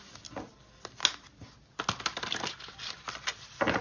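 A deck of tarot cards being shuffled by hand: irregular soft clicks and slaps of the cards against one another.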